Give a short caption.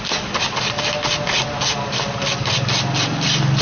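Paper rustling and scratching as a small dark disc is rubbed through a heap of black powder on a hand-held sheet, in rapid irregular scrapes.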